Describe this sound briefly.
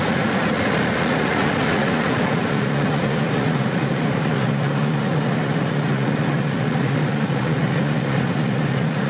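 Engine and propeller of a Mudry CAP 10 aerobatic plane, a four-cylinder Lycoming, running through aerobatic manoeuvres.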